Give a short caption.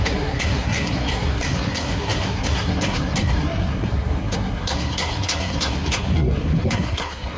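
Steady rumble of city street traffic.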